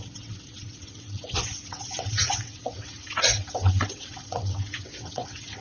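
Wooden spatula stirring onions, cashews and whole spices frying in butter in a non-stick pan: irregular scrapes and scuffs over a light sizzle, the loudest scrape about three and a half seconds in.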